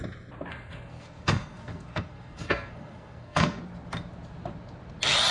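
Knocks and clinks of a steel transmission input shaft and a tool being handled on a steel press plate, then, about four and a half seconds in, an air belt sander starts up suddenly and runs steadily with a high whine that rises and then holds. It is about to sand the leading edge of the input shaft smooth.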